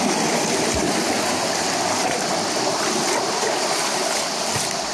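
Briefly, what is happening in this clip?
Shallow stream water rushing steadily over rocks and pebbles, pouring through a small cascade between boulders.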